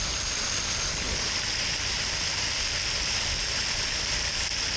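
Steady hiss of falling water from a pond fountain aerator's spray, with a low rumble underneath.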